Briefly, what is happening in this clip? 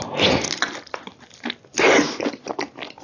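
A man biting into and chewing a tortilla wrap dipped in cheese sauce, right up against the microphone. The chewing comes as many quick, irregular clicks, with a few louder bites.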